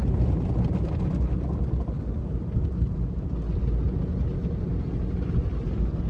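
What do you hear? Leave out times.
Automatic car wash heard from inside the car: a steady rumble of the wash machinery with water spray and cloth brushes washing over the windshield and body.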